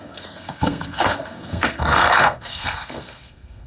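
A paper page being pulled off the binding discs of a disc-bound planner, peeling free with a short papery rip about two seconds in, after a few light taps and rustles of handling.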